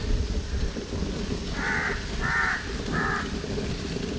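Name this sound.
bird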